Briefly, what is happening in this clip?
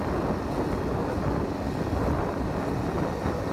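Small 80cc bike engine running as it rides over a bumpy dirt lane, with heavy wind noise on the microphone.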